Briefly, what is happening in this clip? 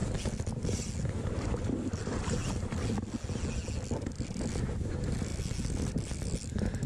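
Steady low wind rumble on a chest-mounted microphone, with scraping and rustling from a rain-jacket sleeve and a spinning reel being handled while a hooked salmon is played on the rod.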